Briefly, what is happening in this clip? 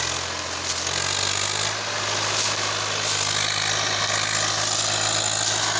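Swaraj 855 FE tractor's diesel engine running hard under the load of a heavily laden sugarcane trailer.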